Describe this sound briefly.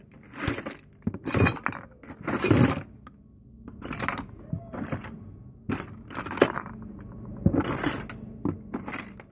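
A pile of loose steel screws, bolts and old hand tools clinking and rattling as a hand rummages through them in a plastic crate.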